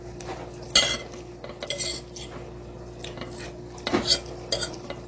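Metal cutlery scraping and clinking against plates and dishes as food is served: several short separate scrapes and clicks, the sharpest about half a second in, over a faint steady hum.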